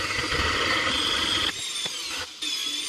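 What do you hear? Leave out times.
Washing machine motor spinning its bare shaft with a whine while a sandpaper-wrapped stick is pressed against the shaft, a rough scraping over the whine.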